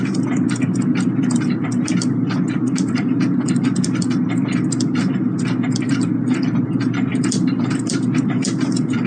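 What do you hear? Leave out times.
Brass clock movement being turned by hand through a strike-warning test: a steady run of faint light ticks and clicks from its wheels and levers.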